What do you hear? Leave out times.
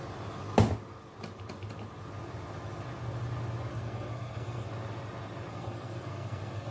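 Bush front-loading washing machine in its 1200 rpm final spin with an extremely unbalanced load, the drum and motor running with a steady low rumble.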